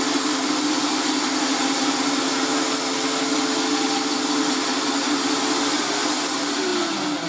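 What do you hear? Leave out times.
Portable electric winch motor running steadily under load, a hum with a whine and hiss as it reels in wire rope to pull a car.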